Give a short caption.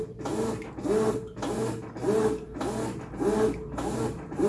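Brastemp 14 kg top-load washing machine agitating.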